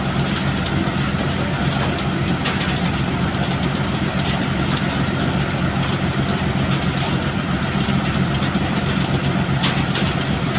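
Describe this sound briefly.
Fishing boat's engine running with a steady low drone, under a constant wash of rushing water from the sea and the deck hose, with scattered faint clicks.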